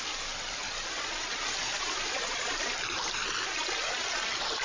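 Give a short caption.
Small stream cascading over rocks, a steady rush of water that slowly grows louder.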